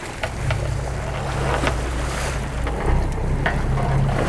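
Boat engine running steadily at low speed, with water washing against the hull and wind on the microphone.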